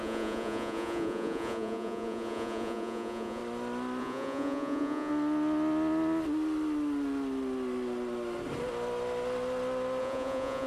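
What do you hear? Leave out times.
BMW S1000XR's inline-four engine on the move, its pitch rising and falling with the throttle. Several sudden jumps in pitch mark gear changes, and there are long slow falls while the bike slows.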